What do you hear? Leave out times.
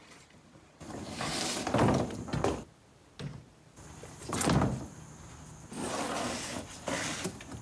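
A thin, flexible wood panel being handled and laid down on a plywood sheet across sawhorses: scraping and sliding of wood on wood with a few thuds.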